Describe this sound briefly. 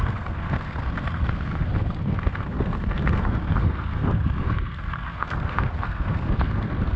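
Wind buffeting the microphone of a camera on a moving fat bike, with the tyres rolling underneath.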